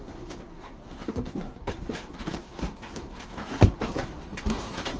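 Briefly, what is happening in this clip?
Cardboard costume being handled and worn: irregular rustling, scraping and knocking of stiff cardboard panels as a person climbs in and stands up, with scattered sharp clicks and thumps.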